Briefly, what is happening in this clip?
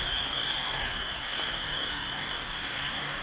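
WOV Y6 hexacopter's electric motors and propellers running in flight: a steady high whine that wavers slightly in pitch over a hiss.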